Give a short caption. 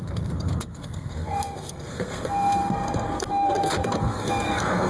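Road noise inside a moving car, with scattered clicks and rattles from the phone being handled.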